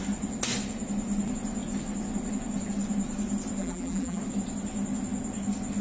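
A kitchen knife cutting rolled Malabar spinach dough on a steel tray, with one sharp tap of the blade on the metal about half a second in. A steady low hum runs underneath.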